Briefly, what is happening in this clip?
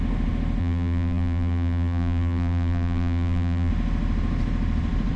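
Sailboat's inboard engine running steadily while motoring.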